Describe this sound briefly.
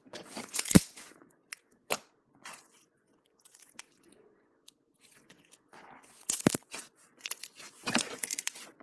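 Thick white milk slime being kneaded and stretched by hand, crackling and giving off several sharp pops.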